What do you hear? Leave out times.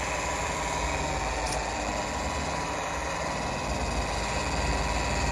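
Electric rotary polisher running, its motor whine wavering in pitch as the pad is worked over cutting compound on a tractor's plastic bonnet.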